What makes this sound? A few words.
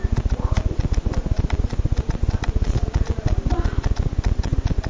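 clicking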